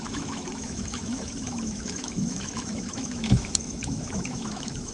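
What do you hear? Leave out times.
Small fishing boat adrift: water lapping against the hull, with scattered short knocks on the boat over a steady low rumble. A faint, thin high-pitched whine comes and goes.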